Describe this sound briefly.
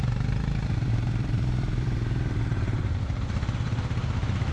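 Motorcycle engine running steadily on the move.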